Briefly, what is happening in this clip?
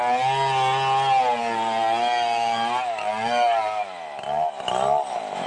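Stihl 070 two-stroke chainsaw running near full throttle as it cuts into a log, its pitch wavering slightly with the load.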